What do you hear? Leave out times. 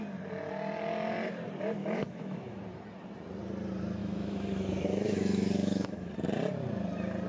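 Road traffic passing close by: a car engine swells to its loudest as it goes past.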